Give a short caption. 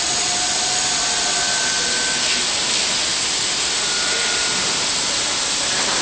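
Steady factory-floor noise: a loud, even hiss with a few faint tones in it. Scattered clunks and knocks sound through it.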